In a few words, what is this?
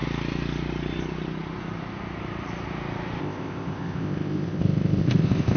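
engine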